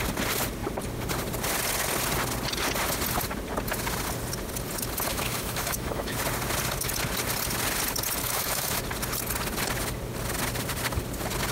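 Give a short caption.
Bare hands rubbing leather conditioner into a leather jacket: soft, irregular rubbing and rustling swishes over a faint steady low hum.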